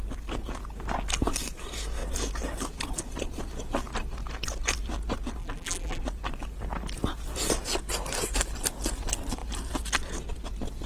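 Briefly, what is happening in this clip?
Close-miked eating of crisp fried, breaded food such as chicken nuggets: irregular crunching bites and chewing throughout, over a steady low hum.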